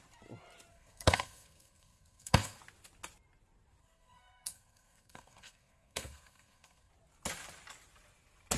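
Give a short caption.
A heavy blade chopping into bamboo stalks.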